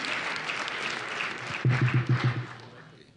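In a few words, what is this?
applause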